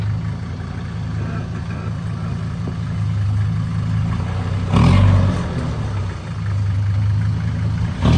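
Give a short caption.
Off-road Jeep engine running at low revs as it crawls over rough ground, with repeated bursts of revving.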